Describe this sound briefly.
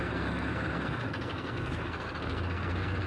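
Diesel engine of an Escorts Hydra 12-ton pick-and-carry crane running as the crane works, its level rising and falling in stretches. A few sharp clanks come about a quarter and half way through.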